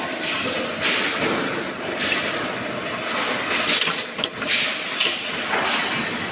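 Press-shop floor noise: mechanical power presses stamping sheet-metal parts, giving irregular heavy metallic thuds about once or twice a second over a steady machinery din.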